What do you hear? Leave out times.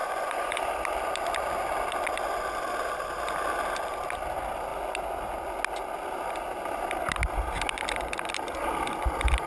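Skateboard wheels rolling over wet, puddled asphalt: a steady hiss of water spray, broken by frequent sharp clicks and knocks.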